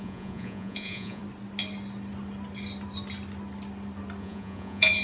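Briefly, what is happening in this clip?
Metal fork clinking against a ceramic dinner plate while eating: several separate short ringing clinks.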